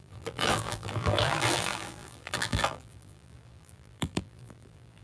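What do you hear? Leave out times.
Handling noise as the camera is moved and repositioned.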